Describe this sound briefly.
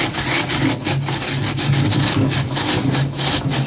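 Half a tomato rubbed up and down a stainless steel box grater, making quick, evenly repeated rasping strokes of soft flesh against the metal teeth.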